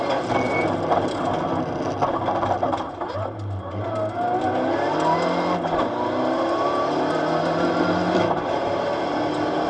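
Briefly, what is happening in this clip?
Opel Astra OPC rally car at full stage pace, heard from inside the caged cabin: the engine revs hard up through the gears with quick shifts.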